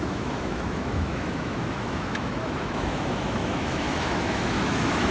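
Ocean surf breaking and whitewater washing through the shallows, a steady rushing that grows a little louder near the end.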